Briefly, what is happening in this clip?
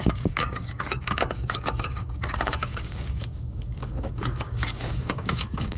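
Irregular metal clicks and short scrapes of a pry tool levering a 2004 Chevy Impala 3.4L's fuel pressure regulator out of its seat on the fuel rail, over a steady low hum.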